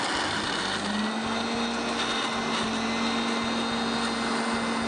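Electric countertop blender (Turbo 5-speed) with a small dry-grinding jar, switched on and running steadily as it grinds raw shallots, garlic, red bird's-eye chillies, kencur and kaffir lime leaves into a spice paste with no water added. The motor starts suddenly and its hum settles to one steady pitch about a second in.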